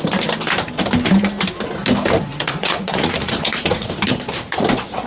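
Scattered light clicks and taps, irregular, from gloved hands and equipment being handled at a lab bench, with brief low hums underneath.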